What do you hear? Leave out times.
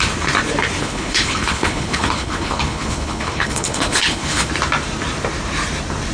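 Origami paper crinkling and rustling as it is folded by hand into a masu box: irregular clusters of short, soft crackles as the creases are pressed and the flaps worked.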